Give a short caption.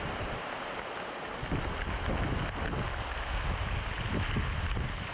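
Heavy rain falling as a steady hiss, with gusts of wind buffeting the microphone in uneven low rumbles.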